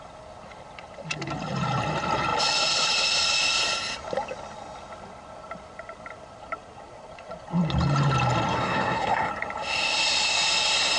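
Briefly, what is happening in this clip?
Scuba diver breathing through a regulator underwater.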